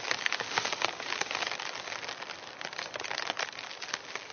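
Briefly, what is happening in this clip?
Rain pattering steadily on nylon tent and tarp fabric, with fine drop ticks and the rustle and crinkle of the tarp being handled as guy lines are pulled tight.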